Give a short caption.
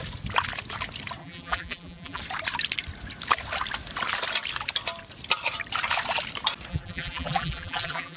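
Water sloshing, splashing and trickling in a metal basin as hands scrub and rinse a raw pig's head, in irregular strokes.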